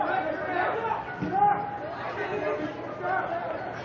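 Indistinct chatter of several people talking, with no words clear.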